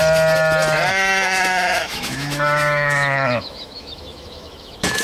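Sheep bleating twice: one long bleat lasting about two seconds, then a shorter one. Near the end comes a sharp click followed by a faint ringing tone that fades out.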